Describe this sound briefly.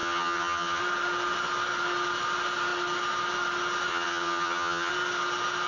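Electric heat gun set to 3, blowing steadily as it heats the plastic intake mesh to soften it. Its fan gives a steady hum and whine over the rush of hot air.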